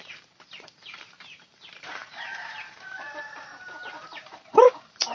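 A flock of free-range village chickens clucking and calling as they feed, with short chirps early on, a drawn-out layered call in the middle, and one loud squawk near the end.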